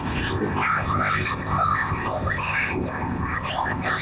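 Young children's excited voices, shouting and chattering, over steady room noise. A spoken phrase, "a good time", is heard at the very start.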